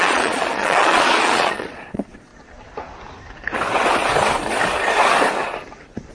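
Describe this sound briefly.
Ski edges scraping across firm groomed snow with each turn.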